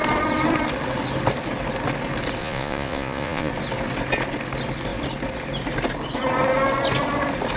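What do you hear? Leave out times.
E-bike ridden on a dirt singletrack.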